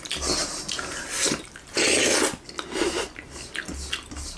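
Bare fingers scraping and squishing thick aato porridge around a metal karahi, with many short wet smacks and clicks. About two seconds in comes one loud, breathy half-second burst.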